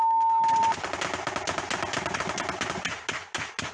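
A steady single-pitch censor bleep for about a second, then dense, rapid automatic gunfire, many shots a second in quick succession from rifles and machine gun in a close-range firefight.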